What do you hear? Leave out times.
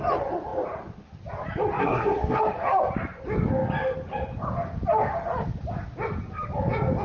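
Dog barking and yipping in short uneven bursts.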